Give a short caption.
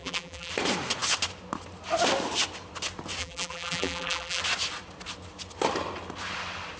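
A tennis rally: rackets strike the ball with sharp pops and the ball bounces on the court between shots.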